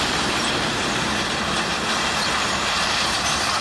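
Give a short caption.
Shantui SD16 crawler bulldozer's diesel engine running steadily under load as its blade pushes a pile of broken rock and dirt.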